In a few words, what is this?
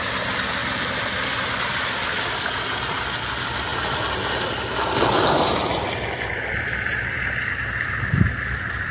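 water hose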